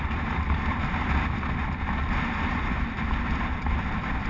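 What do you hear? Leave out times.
Steady rush of wind on a GoPro's microphone together with the tyre hum of road bicycles rolling on asphalt.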